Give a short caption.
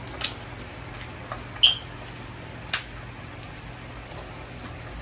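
Pork skin chicharron deep-frying in hot oil in a wok: a steady faint sizzle with scattered sharp pops and crackles as the skin puffs.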